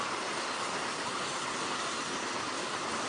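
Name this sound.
freight train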